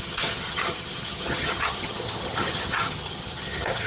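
Shrimp and bell pepper frying in butter in a pan: a low, steady sizzle with a few sharp clicks scattered through it.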